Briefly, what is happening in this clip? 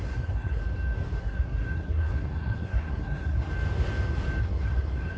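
Freight train cars, autoracks and intermodal well cars, rolling steadily past: a deep, even rumble of wheels on rail, with a thin steady high tone over it.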